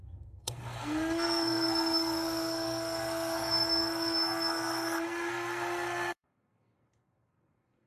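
Built-in electric air pump of a King Koil queen air bed switched on with a click, spinning up quickly to a steady hum as it blows air, then cutting off suddenly about five and a half seconds later.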